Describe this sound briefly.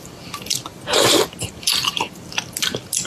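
Close-miked eating of shellfish: chewing and crunching, with the crackle of shells being cracked and peeled by hand, in irregular bursts with quieter pauses in between.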